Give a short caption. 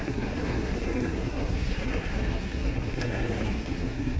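Mountain bike descending a downhill trail: tyres rumbling over the ground and the bike rattling, with many short knocks from bumps.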